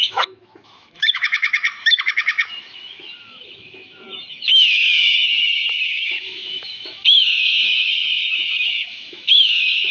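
Birds calling in the trees: about a second in, a rapid run of repeated chirping notes; from about halfway, long, high, buzzy calls, each opening with a quick upward sweep, three in a row.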